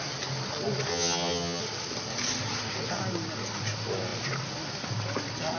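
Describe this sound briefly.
Many soft, wavering macaque calls overlap throughout, with scattered faint clicks and a steady low hum underneath.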